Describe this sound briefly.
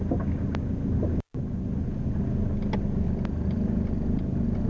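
Cabin noise of a car driving through city traffic: a steady low engine and road hum.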